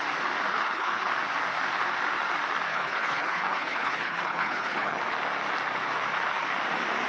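Steady rain falling, an even hiss with no change in level, over a faint low hum.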